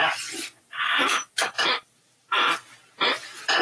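Short breathy exhalations of effort, about six in a row, mixed with the rustle of clothes on hangers as a shirt is pulled off a rack with a sore shoulder.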